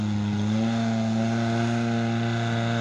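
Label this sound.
vehicle engine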